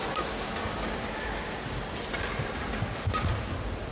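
Badminton racket strings striking a shuttlecock during a rally: three sharp hits, one just after the start and two about a second apart near the end, over faint arena background.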